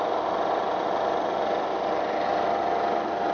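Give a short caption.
Milling machine running a helical-flute end mill that cuts a radius on a metal part, which is being swung by hand around a pivot pin on a radius-cutting jig.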